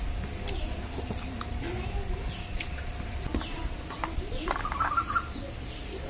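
Soft chewing and eating by hand, with small scattered clicks, while birds call in the background, a warbling call about four and a half seconds in.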